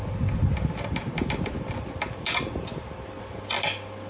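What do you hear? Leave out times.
Watercolour pencil scratching and tapping on sketchbook paper in quick, short colouring strokes, with a few louder clicks, over a steady low hum.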